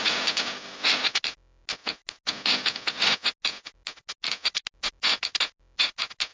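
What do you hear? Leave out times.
Countdown timer ticking.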